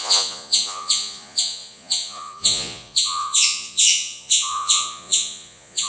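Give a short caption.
Birds calling.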